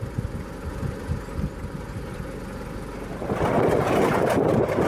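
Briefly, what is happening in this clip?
A quieter steady rumble.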